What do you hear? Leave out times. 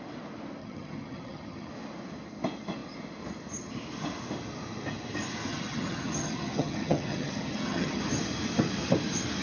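Nishitetsu 5000-series electric train running in beside the platform, louder as it draws close. Its wheels clack over rail joints and points.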